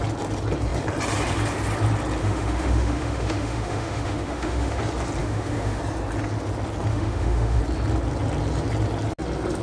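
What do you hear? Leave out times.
Eggplant and chicken liver simmering in sauce in a rice cooker pot, the liquid bubbling steadily.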